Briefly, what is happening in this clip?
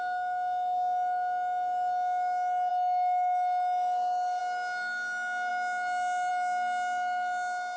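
Federal Signal 2001-SRN 12-port DC tornado siren sounding a steady, unwavering tone during a siren test. The loudness swells and fades as the rotating horn sweeps toward and away.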